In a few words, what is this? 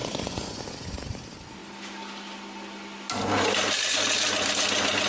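engine; lathe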